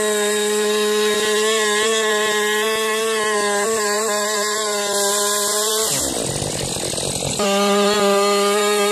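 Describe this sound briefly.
Stihl chainsaw in a chainsaw mill running steadily while ripping lengthwise through a log.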